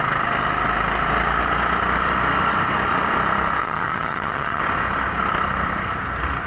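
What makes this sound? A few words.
kart engine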